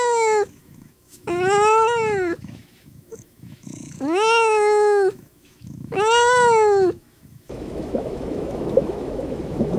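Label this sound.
buffalo calf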